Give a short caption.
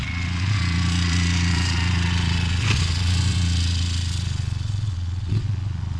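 Moto Guzzi SP1000's air-cooled V-twin engine running as the motorcycle rides past.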